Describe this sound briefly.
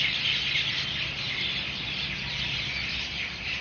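A large flock of birds chirping together in a tree at dusk, the typical evening roost chorus. Countless short calls overlap into one steady chatter with no pause.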